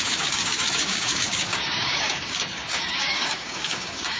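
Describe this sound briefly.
Automatic PCB component insertion machine running, a dense, fast mechanical clatter.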